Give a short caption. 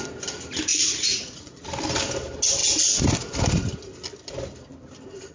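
Budgerigars chirping and chattering in short repeated bursts.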